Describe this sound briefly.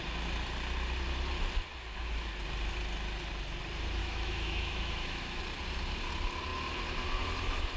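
Racing kart engine running and revving, its pitch rising and falling again and again as it accelerates and backs off, over a constant heavy low rumble heard from onboard the kart.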